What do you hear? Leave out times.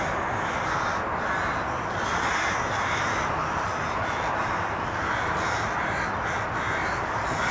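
Corvids calling with harsh, caw-like calls over a steady rush of wind noise.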